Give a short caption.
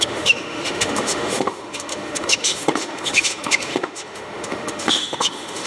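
A long tennis rally.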